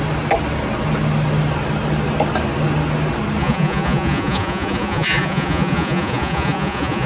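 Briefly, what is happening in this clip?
A steady low hum, with a few small sharp clicks from hands handling the wire terminals while wrapping them in electrical tape.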